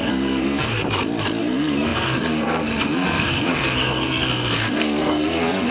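KTM 300 SX two-stroke motocross engine being ridden hard, its pitch rising and falling again and again as the throttle is opened and rolled off through the track's turns.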